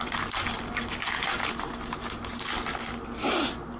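Pokémon trading cards being handled and set down: rustling and crinkling, with scattered light clicks and a longer swish near the end.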